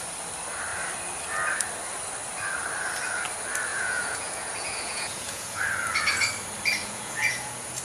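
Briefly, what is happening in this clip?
Crows cawing, short calls repeated on and off throughout.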